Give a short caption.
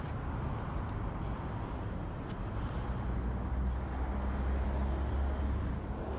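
Steady road traffic noise from a nearby street.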